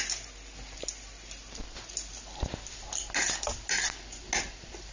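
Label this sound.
spoon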